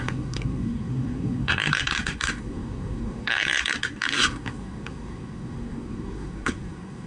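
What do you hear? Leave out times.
Black Sharpie marker drawing quick strokes on an inflated latex balloon: three clusters of short scratchy squeaks as whiskers are drawn.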